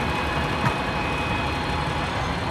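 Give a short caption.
Traffic on a wet city street, led by a double-decker tour bus running close by, with the hiss of tyres on wet road.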